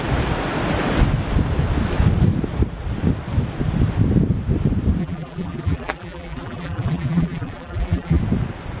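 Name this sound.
wind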